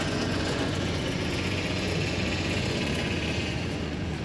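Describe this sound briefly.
Heavy diesel engines of earthmoving machines running steadily, a low, even engine drone with no breaks.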